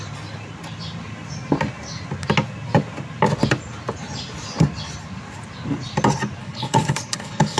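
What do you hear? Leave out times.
A thin metal rod prodding and scraping inside a washing machine's clogged PVC drain pipe, making irregular clicks and taps.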